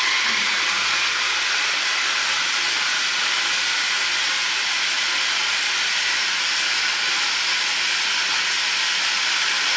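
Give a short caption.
Small electric kitchen chopper running at full speed, blending the boiled soup vegetables with their water.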